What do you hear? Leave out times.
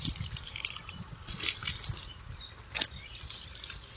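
Water poured in uneven spurts from a plastic jerrycan into a diesel pump set's centrifugal pump, priming it before the engine is started.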